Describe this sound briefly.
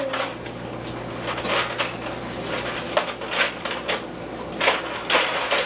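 Plastic toys clattering and knocking against a high-chair tray in a string of irregular knocks.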